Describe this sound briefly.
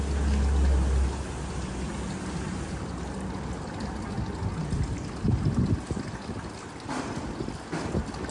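Liquid trickling as it is squirted from a plastic squeeze bottle onto a dog's maggot-infested, infected ear to flush the wound, over the steady noise of a busy treatment room.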